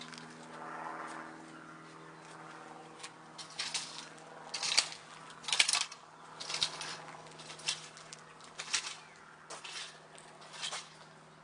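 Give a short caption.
Push broom sweeping polymeric joint sand across concrete pavers in short, irregular scraping strokes, the sand being worked into the paver joints.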